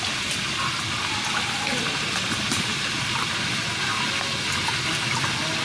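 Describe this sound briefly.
Water sloshing and splashing in a steel bowl as vegetables and herbs are rubbed clean by hand, with small splash clicks throughout.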